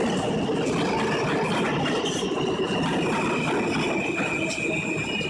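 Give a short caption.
New York City subway train running past on the far track, wheels rumbling and clattering on the rails.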